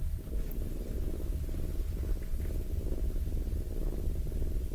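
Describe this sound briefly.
A cat purring close to the microphone: a loud, steady, low rumble, with a faint steady hum under it.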